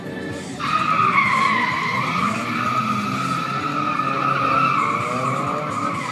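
Drift car's tyres squealing in one long continuous screech that starts suddenly about half a second in. The engine revs rise and fall underneath.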